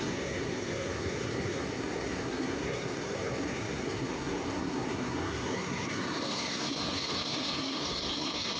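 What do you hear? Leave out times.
Shallow water streaming and trickling over mossy stones, broken by scattered small splashes and knocks as a pole is worked among the stones.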